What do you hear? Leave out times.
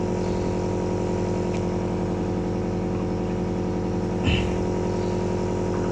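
A steady, even mechanical hum.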